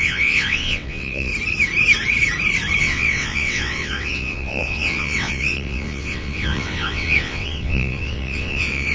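Insect chorus: a continuous high-pitched trill that wavers up and down several times a second.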